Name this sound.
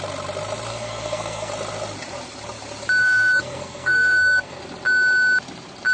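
bulldozer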